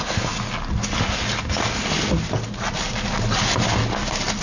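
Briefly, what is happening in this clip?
Polyester organizer pouch being handled: fabric rustling, with scattered small clicks and taps.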